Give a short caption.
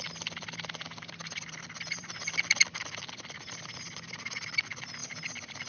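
A Swiss Army knife blade scraping and shaving a stick of resinous fatwood in quick, repeated strokes, making fine dust and shavings. Birds chirp steadily behind it.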